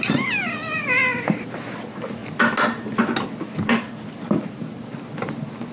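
Siamese cat letting out one long wavering yowl that falls in pitch, in the middle of a play fight with another cat. It is followed by several sharp scuffling knocks as the two cats wrestle.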